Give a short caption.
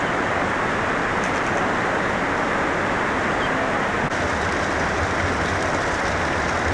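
Steady rushing of flowing water, an even noise that does not change in level.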